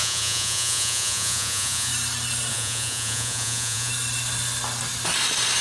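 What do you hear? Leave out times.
Vibratory bowl feeder of an automatic-feed screwdriver system humming steadily.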